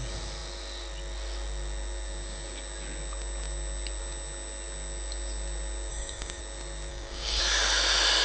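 Steady low electrical mains hum from a microphone and amplifier sound system, with a thin steady high whine above it. A brief faint hiss comes near the end.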